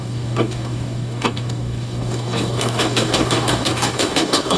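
Brother embroidery-and-sewing machine stitching an outline around the hoop: a few slow single stitches, then about halfway in the motor speeds up into rapid, even stitching at roughly ten stitches a second. The needle thread is not catching the bobbin thread, so the stitches are not forming.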